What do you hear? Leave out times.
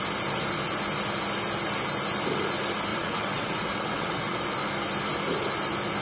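Ultrasonic dental unit driving an NSK NiTi endodontic insert in water for passive ultrasonic irrigation.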